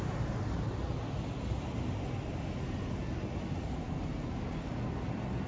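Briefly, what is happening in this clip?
Wind buffeting the phone's microphone on a high open balcony: a steady, loud low rumble.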